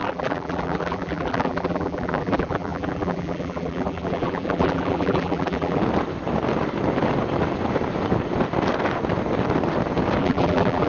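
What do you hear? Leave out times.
Wind buffeting a microphone held out of the window of a moving passenger train, over the train's running noise on the rails.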